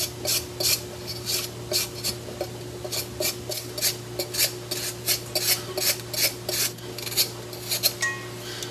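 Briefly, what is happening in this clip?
A kitchen knife shaving thin slivers off a peeled burdock root.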